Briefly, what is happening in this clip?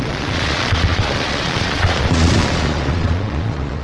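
Aerial firework shells bursting in a display, with booms and a rumbling echo.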